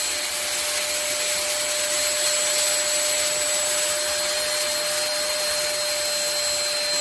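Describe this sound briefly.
Handheld wet-and-dry carpet and upholstery washer running steadily, its suction motor giving a constant whine over a rush of air as the nozzle works the carpet.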